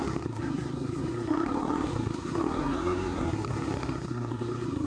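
Honda ATC 350X three-wheeler's four-stroke single-cylinder engine running while riding, its pitch rising and falling a few times as the throttle is opened and eased off.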